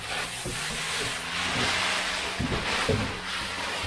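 Steady wind blowing over the microphone, with a few dull knocks.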